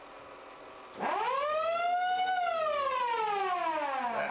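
Original mechanical siren on a 1972 AMC Javelin SST police car winding up to a wail about a second in, then sliding slowly down in pitch as it is switched off, and winding up again near the end as it is switched back on.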